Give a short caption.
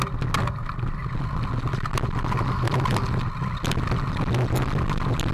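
Mountain bike riding over a gravel and dirt trail: a loud, steady rumble of wind and tyre noise on the bike camera's microphone, with frequent rattles and clicks from the bike over stones.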